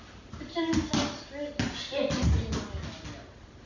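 A baseball thudding and bouncing on the floor, a handful of knocks with the heaviest about two and a half seconds in, mixed with a boy's short vocal sounds.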